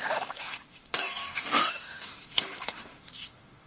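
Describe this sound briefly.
A metal ladle stirring watery cauliflower curry in a thin aluminium kadai: sloshing and scraping, broken by several sharp clinks against the pan that each ring briefly.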